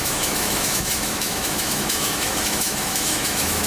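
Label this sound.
welding arc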